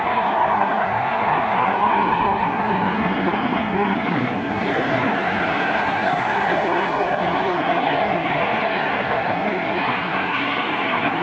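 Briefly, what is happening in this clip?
USMC AV-8B Harrier II jump jet hovering: its Pegasus turbofan runs loud and steady as a continuous jet roar.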